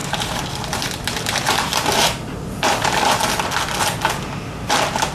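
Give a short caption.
Plastic cookie packaging crinkling and crackling as a hand reaches into the tray and handles the bag, in four short bunches of crackles.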